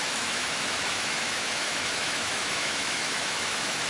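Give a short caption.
Steady, even rushing noise of water that does not change or break.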